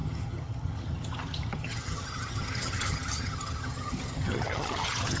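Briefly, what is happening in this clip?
Kayak sounds on the water.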